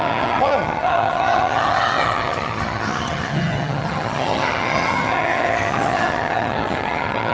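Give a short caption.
Children's voices and chatter echoing in a gymnasium.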